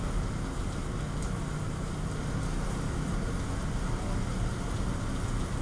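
Steady hiss and rumble of a busy restaurant kitchen line: food sizzling on the range under a running exhaust hood fan.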